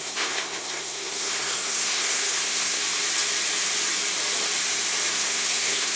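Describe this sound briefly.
Ground venison sizzling as it hits a screaming-hot frying pan.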